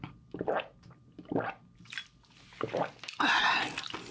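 Close-miked mukbang eating sounds: wet, squishy chewing and mouth smacks on mala-sauced pork trotter, in short irregular bursts. About three seconds in there is a longer, louder wet slurp.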